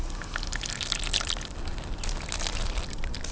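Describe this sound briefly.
Water pouring from an enamel kettle onto a whole sturgeon, splashing and trickling over the fish's skin onto the wooden board beneath.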